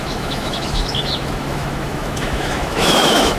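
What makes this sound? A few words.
breath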